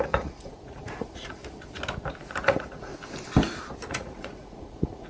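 Scattered light clicks and taps of a hand screwdriver and small screws working against a metal mount bracket as the screws are driven in, with one duller knock about three and a half seconds in.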